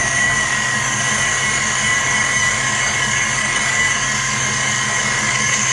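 Ford 5.0L V8 in a Mustang idling steadily, with a thin steady whine above the engine note.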